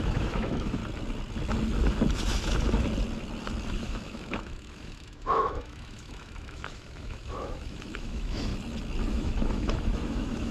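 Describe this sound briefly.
Nukeproof Mega full-suspension mountain bike descending a dry dirt trail: tyres rolling over dirt and dead leaves, the bike rattling and knocking over bumps, and wind rumbling on the camera's microphone.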